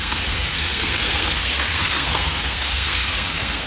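Large open fuel fire in a container-box fire-training simulator burning steadily: a continuous rushing noise with a deep low rumble underneath.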